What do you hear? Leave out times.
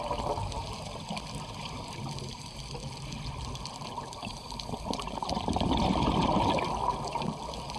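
Underwater recording of a scuba diver breathing.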